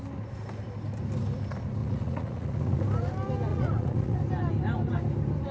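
Cummins ISL9 diesel engine of a NABI 416.15 transit bus, heard from inside the bus, running with a steady low drone that grows louder about halfway through.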